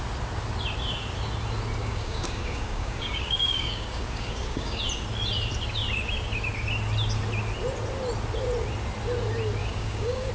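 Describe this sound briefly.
Woodland birdsong: small birds sing quick high chirps and trills throughout.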